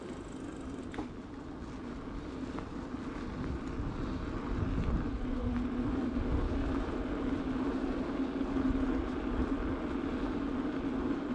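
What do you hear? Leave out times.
Bicycle tyres humming on asphalt while riding, with low wind rumble on the handlebar-mounted microphone.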